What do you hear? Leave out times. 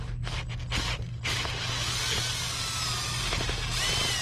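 Power drill drilling out a hole for a 1/4-inch bolt in the carburetor's throttle linkage. It runs in several bursts with short stops.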